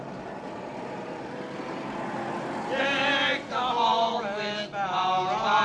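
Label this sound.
singing voices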